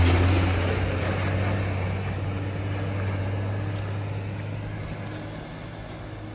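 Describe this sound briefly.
Hino Ranger tandem-axle dump truck's diesel engine pulling away.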